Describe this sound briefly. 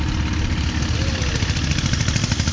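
A boat engine running steadily at idle.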